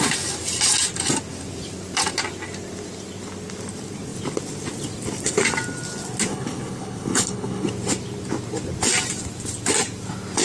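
Irregular sharp knocks and clatters of hard objects, roughly one a second with a lull partway through, the loudest strikes near the end.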